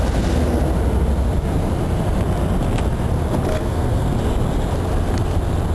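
Riding a motor scooter at road speed: a steady rush of wind on the microphone mixed with engine and tyre noise.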